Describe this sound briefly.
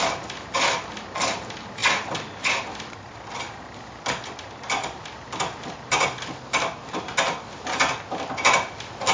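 Turning gouge cutting a wooden spindle on a cord-driven pole lathe.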